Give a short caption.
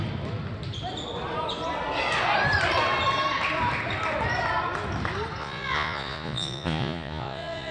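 A basketball being dribbled on a hardwood gym floor during play, with players and spectators calling out, echoing in a large gym.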